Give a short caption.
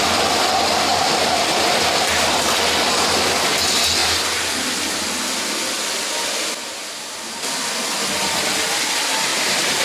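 Battery-powered LEGO train motors whirring as the trains run on plastic track, with a few sharp knocks along the way.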